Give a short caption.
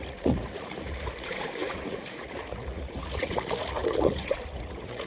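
Several paddlers' strokes splashing and pulling through the water beside a large multi-seat canoe, with water rushing along the hull and a low rumble of wind on the microphone.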